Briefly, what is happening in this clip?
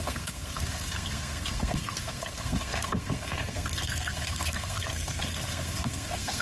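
People eating: scattered wet smacks and clicks of chewing and of fingers and a fork picking food from a bowl, over a low steady rumble.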